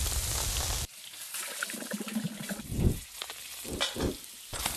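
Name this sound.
frying food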